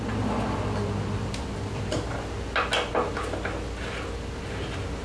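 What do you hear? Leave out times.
Scattered light clicks and taps of a hand tool working fasteners on an aluminum CNC router carriage.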